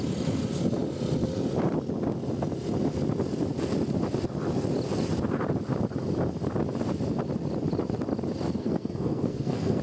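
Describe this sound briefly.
Motorcycle engine running steadily while riding along a road, with wind rumbling on the microphone.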